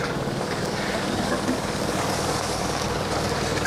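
An engine running steadily at low revs, with a continuous crackling hiss over it.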